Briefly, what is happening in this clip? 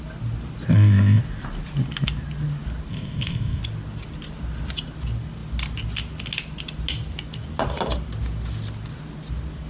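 LEGO plastic bricks being handled and pressed together: scattered small clicks and rattles.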